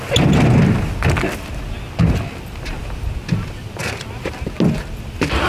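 A few knocks and thumps on a pickup truck's body and bed, the loudest about half a second in, as someone climbs into the bed over the tailgate.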